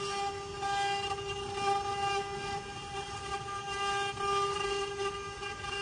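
Spindles of a multi-head CNC wood-carving router running with a steady high-pitched whine as their bits carve relief panels in wood. A hiss of cutting rises and falls over the whine.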